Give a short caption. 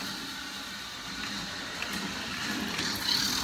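Small electric motor of a toy RC car whirring faintly and steadily as it drives around on a hard floor.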